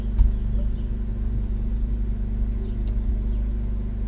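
A steady low mechanical hum, with two faint clicks, one about half a second in and one about three seconds in.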